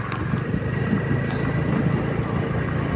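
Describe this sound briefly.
Scooter engine running steadily with wind and road noise, heard from the pillion seat while riding.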